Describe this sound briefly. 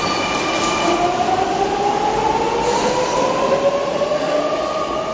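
Sydney Trains Millennium M-set electric train pulling away from the platform, its traction motors whining in two tones that rise steadily in pitch as it picks up speed, over the steady noise of its wheels on the rails.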